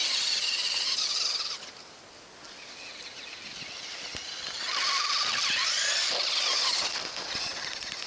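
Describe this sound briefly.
Traxxas Rustler RC truck's brushed electric motor and drivetrain whining high as it is throttled across the snow, in two surges with a quieter lull between them.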